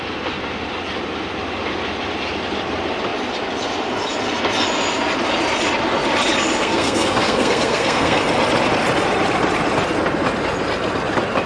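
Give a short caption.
Diesel train passing close by.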